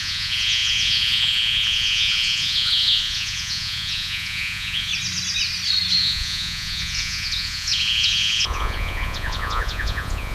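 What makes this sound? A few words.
songbird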